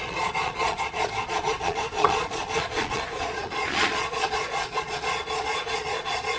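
Sandpaper wrapped around a flat file rubbing in quick, even back-and-forth strokes on a wooden rifle stock. This is light hand-sanding to take out file marks before the stock is stained.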